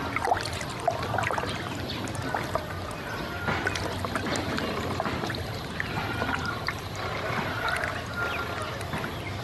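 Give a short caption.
Ducklings paddling and dabbling in a shallow plastic basin of water: irregular small splashes and drips throughout.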